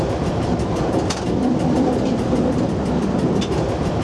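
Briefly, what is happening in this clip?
Cab of a Z 5300 electric multiple unit running at speed: a steady rumble of wheels on rail.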